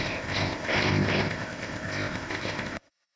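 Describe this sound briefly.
Bosch electric hand mixer running, its beaters whisking flour and sugar into a wet batter in a ceramic bowl.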